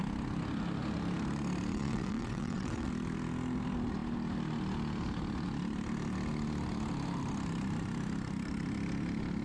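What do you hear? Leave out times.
Racing kart engine heard onboard at race pace, with the karts running close ahead. Its pitch drops and climbs again several times as the kart brakes into corners and accelerates out.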